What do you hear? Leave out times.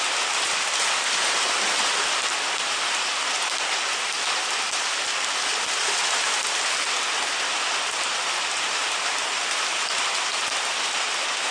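Steady rain falling, an even hiss with a few sharp drop ticks scattered through.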